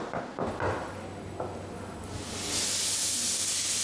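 Knuckles rapping four times in quick succession on a hard countertop, then a steady high hiss that rises in about two and a half seconds in and holds.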